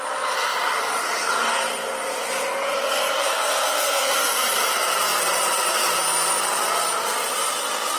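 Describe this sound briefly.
Turbine-powered scale model CH-46 Sea Knight tandem-rotor helicopter in flight: a steady high turbine whine over the sound of its rotors.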